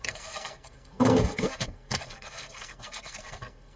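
Minced garlic scraped from a small bowl into oil in a frying pan, with light rubbing and clicking of the bowl and utensils. About a second in there is one louder knock with a short ring.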